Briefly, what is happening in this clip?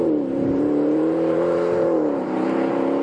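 Dodge Challenger 5.7L HEMI V8 through a CORSA 2.5" cat-back exhaust at its Sport sound level, accelerating hard several times, the exhaust note rising and dropping back at each upshift.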